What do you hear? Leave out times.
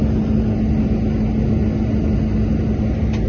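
Airliner cabin noise during the climb after takeoff: the engines and rushing air make a steady rumble, with a steady low hum running through it.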